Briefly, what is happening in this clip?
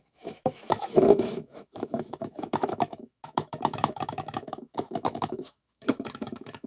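Paper cups handled by hand: scraped, rubbed and tapped, the stacked cups slid apart.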